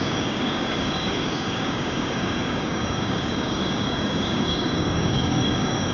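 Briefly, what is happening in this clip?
Steady rumble of an electric commuter train at a station platform, with a steady high whine over it.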